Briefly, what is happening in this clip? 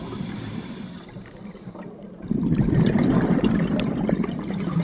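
Scuba diver breathing underwater through a regulator.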